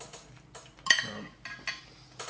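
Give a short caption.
Metal spoons and forks clinking and scraping on ceramic plates, in a series of irregular sharp clinks.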